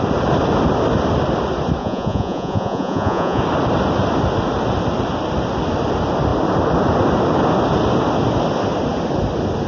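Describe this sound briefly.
Lake Michigan waves breaking on a sandy beach.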